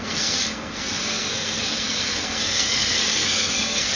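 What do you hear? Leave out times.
Small six-wheel-drive robot's electric drive motors running in spurts, a hissing, rubbing sound that cuts out briefly several times as it is steered.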